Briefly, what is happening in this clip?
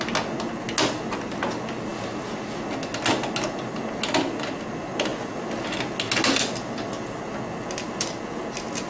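Scattered clicks and knocks of a Phillips screwdriver and hands working on the steel side frame of an HP LaserJet 1320 printer as the gear-head screws are backed out.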